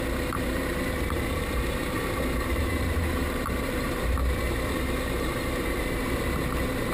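Underwater ambience heard through a GoPro's waterproof housing: a faint, steady low hum with a few sharp clicks, about five in all.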